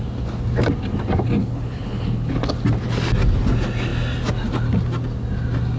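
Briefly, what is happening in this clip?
Scattered light knocks and clicks as a carpeted wall panel with a rotary battery switch is handled and fitted into place, over a steady low hum.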